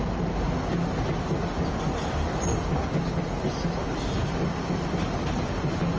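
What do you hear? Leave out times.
Narrow-gauge passenger carriage running along the track, a steady rumble and rattle of wheels on rails heard through an open carriage window.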